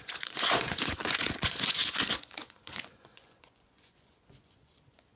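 Foil wrapper of a Panini Contenders football card pack being torn open and crinkled, a dense crackling that stops about two seconds in.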